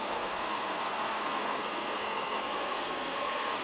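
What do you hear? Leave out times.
LL-306 robot vacuum cleaner running, its suction fan and brushes giving a steady whir as it cleans a hard tile floor.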